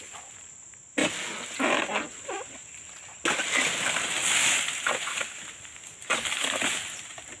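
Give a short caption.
Irregular sharp cracks and rustling crashes of a pole-mounted harvesting sickle cutting oil palm fronds, with the cut fronds falling through the leaves. Under them runs a steady high insect drone.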